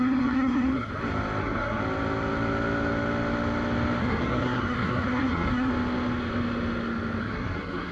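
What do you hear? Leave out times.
Motorcycle engine under way on the road, with a steady rush of wind and road noise. The engine note falls away early.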